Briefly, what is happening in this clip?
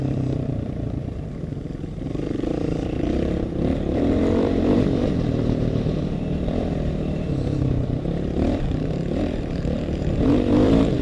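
Off-road vehicle engine running and revving up and down repeatedly.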